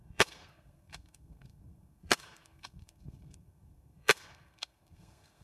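Three sharp pops from a Byrna CO2-powered less-lethal pistol firing hard compressed-powder training balls into a gas mask's lens at close range, about two seconds apart.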